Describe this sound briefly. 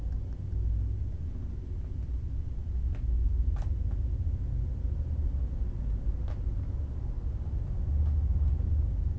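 A steady low rumble throughout, with scattered faint clicks from a Rubik's cube being turned by hand.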